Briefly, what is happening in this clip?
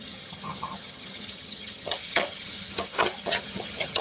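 Diced potatoes and garlic sizzling in hot oil in a frying pan.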